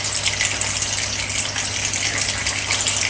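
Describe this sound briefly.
Small tabletop fountain's stream of water trickling and splashing steadily into a pebble-filled basin, faint, over a steady low hum.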